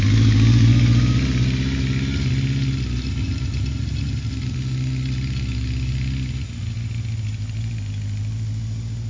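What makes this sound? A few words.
motorcycle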